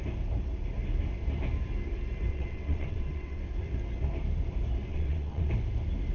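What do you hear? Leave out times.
Steady low rumble of a passenger train running along the rails, heard from inside the carriage, with a few faint clicks.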